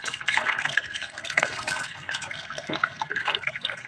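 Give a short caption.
Water splashing and sloshing in a tub as a hand stirs and lifts squid, with irregular drips and small splashes throughout.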